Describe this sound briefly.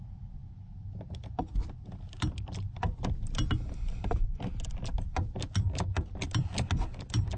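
Hand ratchet with a socket extension clicking in quick, uneven runs as it backs off the nuts holding a car's gas pedal assembly.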